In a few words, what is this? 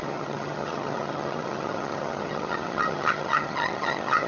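turkey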